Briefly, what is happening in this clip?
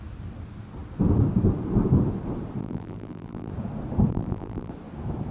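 Thunder rolling.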